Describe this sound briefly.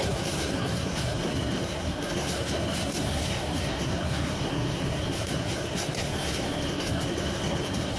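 Steady mechanical hum in the room, with a few sharp crinkles and clicks from plastic disposable gloves as hands pat and shape a soft potato-chicken cutlet mixture.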